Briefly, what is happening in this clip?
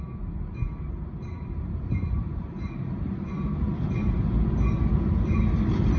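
Norfolk Southern diesel freight locomotive approaching and running past.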